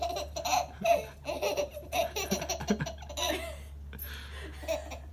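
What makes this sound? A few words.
baby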